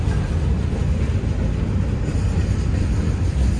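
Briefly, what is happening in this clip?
Freight train hopper cars rolling past: a steady low rumble of steel wheels on the rails.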